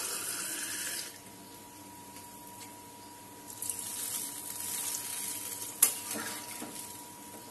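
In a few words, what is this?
cooking pan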